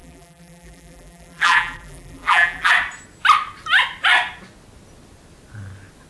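Sheltie puppy barking: six sharp, high-pitched barks in quick succession, with short gaps between them.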